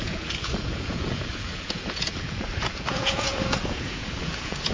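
Wind buffeting the microphone while a Samebike LO26 electric folding bike is ridden over a dirt singletrack, with steady tyre rumble and frequent short clicks and rattles from the bike over the rough ground.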